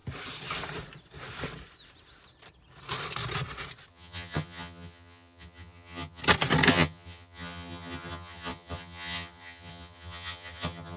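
Packing tape being slit and ripped off a cardboard box, with cardboard rustling as the flaps are pulled open; the loudest rip comes about six and a half seconds in.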